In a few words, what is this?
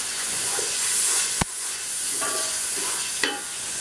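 frying food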